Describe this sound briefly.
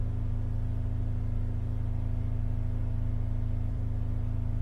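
Holden Captiva 3.0 V6 engine running steadily at held-up revs, heard from inside the cabin. It runs rough on only three cylinders: cylinders 2, 4 and 6, a whole bank, are dead and do not fire.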